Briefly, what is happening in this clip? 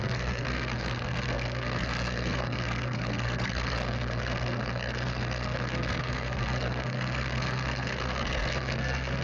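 A vehicle's engine running steadily while driving, with tyre and wind noise, picked up by a dashcam.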